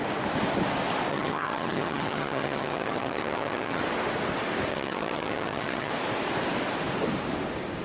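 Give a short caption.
Ocean surf washing and sloshing around pier pilings close by, with wind on the microphone.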